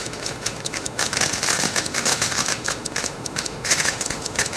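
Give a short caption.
3x3 speed cube turned rapidly from memory in a blindfolded solve: a dense stream of quick plastic clicks and clacks as the layers snap round, in louder and quieter spurts.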